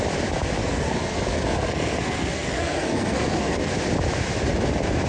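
Wind buffeting the microphone over the steady rush of surf on the beach.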